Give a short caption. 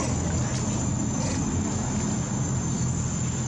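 Insects droning steadily at a high pitch, over a low steady hum.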